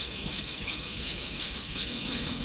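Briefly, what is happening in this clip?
A steel kitchen knife blade stroked back and forth on a wet whetstone, a quick, rhythmic, rasping scrape. The first run of strokes is the loudest.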